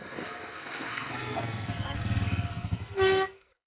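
Small farm tractor engine chugging with a fast low pulse, growing louder, then a short horn honk about two and a half seconds in.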